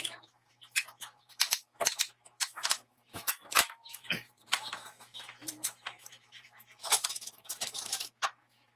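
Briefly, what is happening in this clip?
Homemade hand-cranked scroll bender working a 1"x1/4 steel flat bar: irregular metallic clicks and clanks of the chain and bar knocking as the handle is turned.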